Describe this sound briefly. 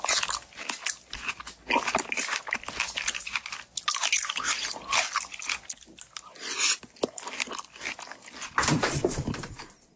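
Close-miked biting and chewing of fresh strawberries with whipped cream: a run of short crunching bites and chewing crackles.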